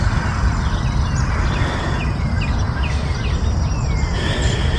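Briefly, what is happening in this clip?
Songbirds chirping and whistling at dawn, many short calls and a few falling notes, over a steady low rumble.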